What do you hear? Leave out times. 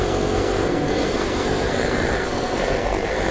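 Motorcycle engine pulling hard under the rider.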